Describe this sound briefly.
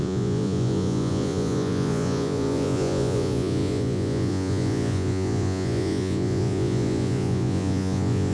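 A field of USRA limited modified dirt-track race cars at racing speed, their V8 engines revving together in a loud, continuous drone whose pitch keeps rising and falling as the cars go through the turns and down the straights.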